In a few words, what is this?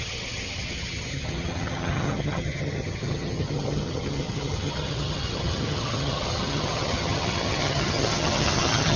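wind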